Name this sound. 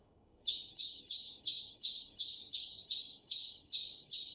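chick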